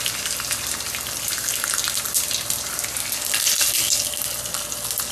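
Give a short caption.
Food frying in oil in a pan, a steady crackling sizzle with sharp pops.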